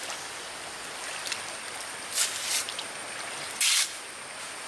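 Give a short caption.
Stream water running.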